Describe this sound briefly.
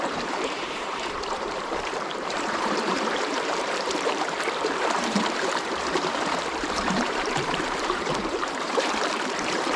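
River current flowing and lapping close by, a steady rush of moving water with no breaks.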